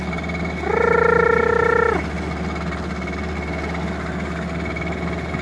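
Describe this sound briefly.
Small fishing boat's engine running steadily.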